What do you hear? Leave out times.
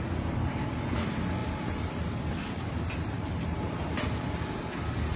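Steady low background rumble, with a few light clicks scattered through it.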